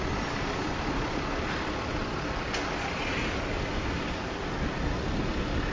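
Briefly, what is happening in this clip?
City street traffic: a steady wash of noise from passing vehicles.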